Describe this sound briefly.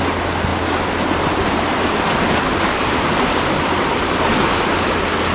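Loud, steady rushing of a fast mountain river running over rapids, with a low rumble beneath.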